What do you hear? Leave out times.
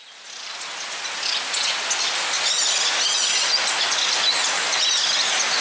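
Forest birdsong.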